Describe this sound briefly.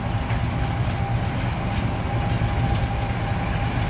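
British Rail Class 50 diesel locomotive running light past, its English Electric 16-cylinder engine working with a steady whine over the top.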